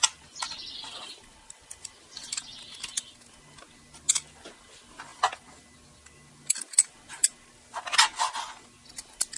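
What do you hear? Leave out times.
Small steel parts of a Pfaff 1245 thread tension assembly clicking and clinking as they are handled and fitted together by hand: tension discs and spring going onto the stud, with light metal-on-metal scraping. Irregular small ticks throughout.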